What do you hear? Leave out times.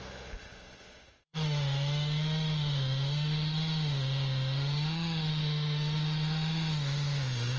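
Chainsaw cutting through a downed pine log at full throttle. Its engine pitch dips and recovers under load.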